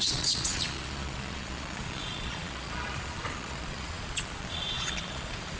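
High-pitched animal squeaks and chirps: three sharp squeals close together about half a second in, then a few shorter chirps, over a steady background hiss.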